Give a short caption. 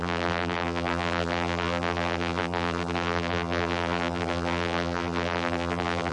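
Loud, steady hiss with no other sound, unchanged across the picture's cuts: the empty sound track of a silent home-movie film transfer.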